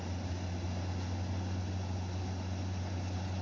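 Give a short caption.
Peanut thresher running steadily as peanuts are fed in, separating the pods from the soil and chaff: a loud, steady low drone under a constant rushing noise.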